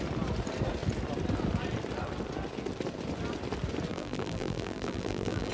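Hoofbeats of a field of standardbred pacers pulling harness race bikes, a dense irregular patter of hooves, over a background murmur of crowd voices as the horses come up to the start.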